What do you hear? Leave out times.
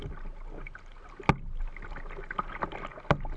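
Choppy sea slapping and splashing against a sit-on-top kayak's hull as it is paddled.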